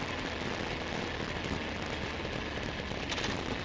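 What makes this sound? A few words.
motorcycle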